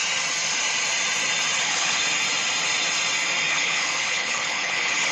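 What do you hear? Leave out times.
A brazing torch flame hisses steadily as it heats a copper line joint for brazing.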